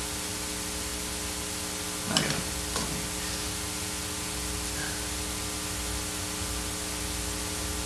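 Steady electrical mains hum with a hiss of background noise, with two short breathy sounds from the man about two and a half seconds in.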